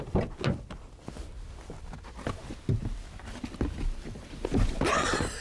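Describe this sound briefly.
Rear door of a Nissan Navara's cab being opened and a person climbing onto the back seat, heard from inside the cabin: a few clicks and knocks.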